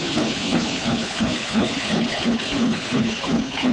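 Saddle-tank steam locomotive working a train past at close range: regular exhaust chuffs about two and a half a second over a steady hiss of steam.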